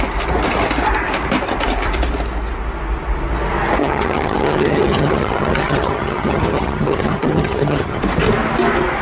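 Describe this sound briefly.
Hands rummaging through a cardboard box of mixed items: paper and plastic rustling, with frequent clicks and knocks as tape rolls and tins are picked up and put down.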